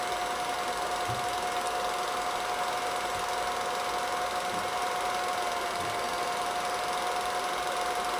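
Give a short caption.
Film projector running: a steady mechanical whirr with a constant high whine.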